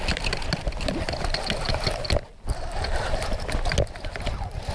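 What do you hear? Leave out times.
Baitcasting reel and fishing line being worked by hand right at the microphone.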